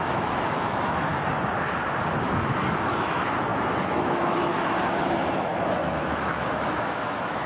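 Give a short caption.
Steady rush of motorway traffic, the tyre noise of many cars passing below blending into one continuous sound.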